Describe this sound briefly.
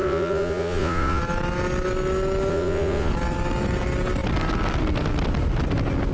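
Kawasaki Ninja 150 RR's two-stroke single-cylinder engine, heard from a camera on the bike with wind noise.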